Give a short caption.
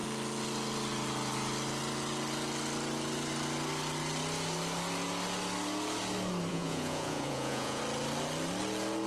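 Mega mud truck's engine running hard at high revs as the truck churns through a mud bog on huge tires.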